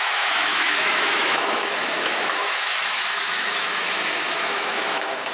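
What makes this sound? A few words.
traffic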